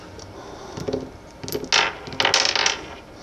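Brass .22 Magnum cartridges ejected from a Charter Arms Pathfinder revolver's cylinder, clinking and clattering onto a desk. A single light click comes first, then a quick cluster of metallic clinks about one and a half seconds in, and a last clink near the end.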